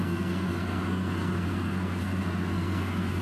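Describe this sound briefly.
Dewulf RA 3060 self-propelled potato harvester working, its diesel engine running at a steady loud drone with a strong low hum.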